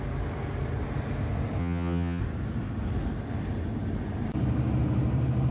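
Steady engine and road noise heard inside the cab of a moving vehicle. About four and a half seconds in, the engine's low hum gets louder and steadier.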